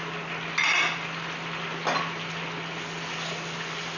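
Ribeye steak sizzling steadily in butter in a skillet, with a sharp clatter of metal utensils about a second in and a lighter clink about a second later.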